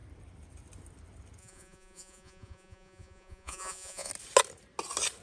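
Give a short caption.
Metal spoon clinking and scraping against an aluminium pot and porcelain plates as fried liver and potatoes are served, in many short separate clinks.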